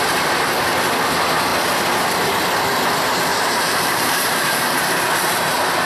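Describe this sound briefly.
Kansas City Southern freight cars rolling past on the rails, a steady loud rumble and clatter of wheels on track with a faint high wheel squeal.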